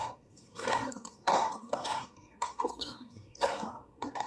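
Clear plastic cups being set down and slid into place one after another as a five-cup-base pyramid is stacked quickly: a string of light clacks and short scrapes, about a dozen in all.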